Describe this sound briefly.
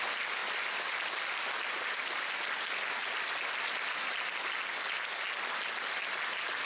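Large concert-hall audience applauding, a dense, even clapping at a steady level.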